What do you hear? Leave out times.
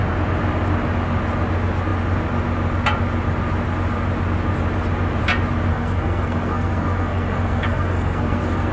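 Steady low drone of a ship's running machinery, a deep hum with a fainter steady tone above it, broken only by a few faint clicks.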